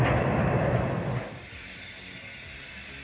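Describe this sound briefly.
Narrow-gauge train running on the line, its wheels clicking over the rail joints.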